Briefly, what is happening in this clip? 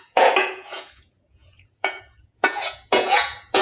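Metal spoon scraping and knocking against the inside of a metal pot as the last of a curry is scraped out: about ten sharp clinks with a short ring, in uneven groups.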